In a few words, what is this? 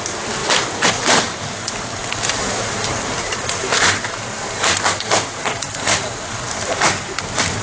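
bonfire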